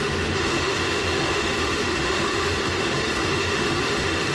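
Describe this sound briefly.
Space Shuttle solid rocket booster burning late in its two-minute burn, as picked up by the booster's onboard camera: a steady, unbroken rumbling roar with a few faint steady tones above it.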